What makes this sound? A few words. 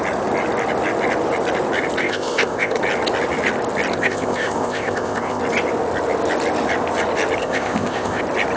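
duck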